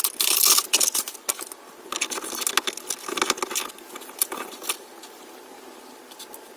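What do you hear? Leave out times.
Plastic packaging and bags crinkling and tearing while action figures are unwrapped, with scattered clicks and rattles of small plastic parts.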